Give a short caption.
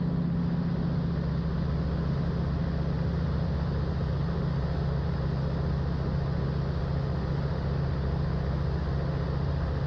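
Van's RV-12's Rotax four-cylinder engine and propeller running steadily, heard from inside the cockpit.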